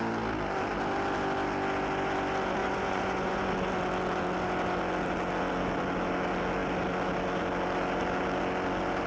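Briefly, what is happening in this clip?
Yamaha MT 125's single-cylinder four-stroke engine running steadily at road speed under way.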